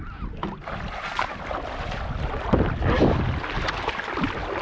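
Shallow lake water sloshing and splashing around a stand-up paddle board as a man climbs onto it and kneels, the paddle dipping beside it, with a few sharper splashes along the way. Wind rumbles on the microphone throughout.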